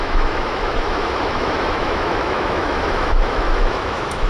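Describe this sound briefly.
Steady rushing of a mountain stream, with a few low wind thumps on the microphone.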